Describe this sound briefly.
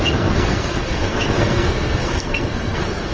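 Loaded coal train of open-top steel hopper cars rolling past close by: a steady rumble with a rhythmic clatter of wheels over the rail joints.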